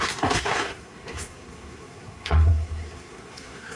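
Rummaging in a kitchen cabinet: a quick run of small clicks and rustles, then a single louder knock about two and a half seconds in.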